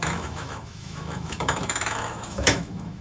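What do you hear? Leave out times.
Ping pong ball clicking and rattling against a bathtub as a cat bats it about.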